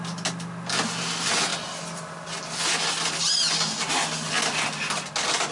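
Hands handling and pressing the foam airframe of an RC model jet: scattered small clicks, scuffs and rubbing, with a brief high squeak about three and a half seconds in.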